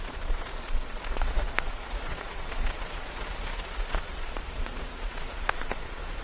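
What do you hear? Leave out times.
Two layered noise tracks from an Akai Force playing on their own: a steady hiss scattered with crackles and ticks, like rain or static, used as the background bed of an ambient dub-techno track.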